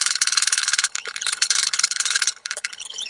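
Hand ratchet clicking rapidly, metal on metal, in bursts of about a second with short pauses, while it is worked on a mower deck spindle pulley.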